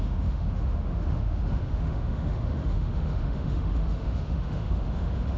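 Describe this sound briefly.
Freight train's autorack cars rolling past: a steady, low running noise of steel wheels on rail.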